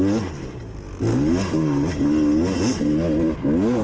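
Dirt bike engine revving up and down as the rider opens and closes the throttle on a trail, easing off for a moment about half a second in and then pulling hard again.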